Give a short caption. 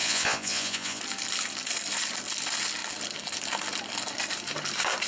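Small clear plastic zip bags of screws crinkling as they are handled, with a few sharp clicks.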